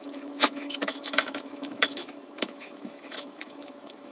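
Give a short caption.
Plastic Lego bricks clicking and rattling as pieces are sorted from a loose pile on the tabletop and snapped together. The clicks come in short irregular clusters over a faint steady hum.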